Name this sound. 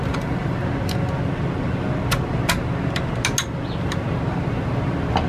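valve spring compressor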